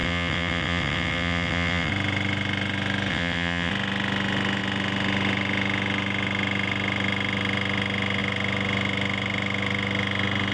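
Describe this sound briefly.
Snapper push mower's Briggs & Stratton 6.75 single-cylinder engine running steadily with a knocking noise, which the owner blames on the engine having been run low on oil and burning its cylinder walls.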